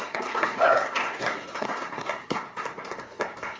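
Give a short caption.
Applause.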